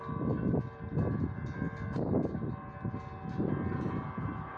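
A bell ringing on after a strike, several steady tones hanging in the air and slowly fading. Wind buffets the microphone in irregular gusts, the loudest sounds here.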